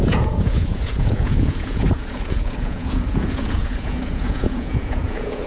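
Mountain bike riding a dirt trail: tyres rumbling over the ground with frequent knocks and rattles over bumps, under heavy wind noise on the microphone.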